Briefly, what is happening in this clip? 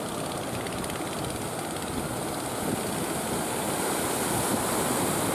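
A boat engine running steadily with a fast, rattling rumble, mixed with wind and water noise.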